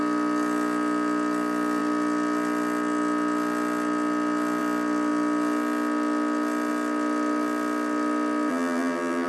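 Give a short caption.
Espresso machine pump running while a shot is pulled through a bottomless portafilter.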